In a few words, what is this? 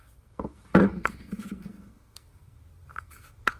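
plastic bag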